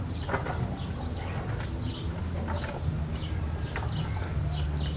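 Small birds chirping in short, repeated calls over a steady low rumble, with a brief louder noise near the end.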